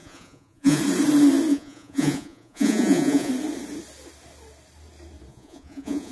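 A man blowing hard through his mouth in about five forceful gusts of breath, some with a strained voiced edge. The longest is about a second and fades away; a last short puff comes near the end.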